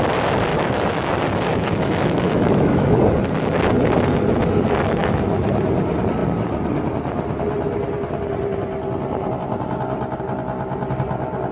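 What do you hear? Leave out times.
Piaggio Fly 50 2T scooter's 50 cc single-cylinder two-stroke engine running flat out at around 70 km/h, buried under heavy wind rush on the microphone.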